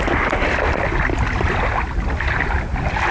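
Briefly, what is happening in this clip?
Outdoor wind rumbling on the microphone.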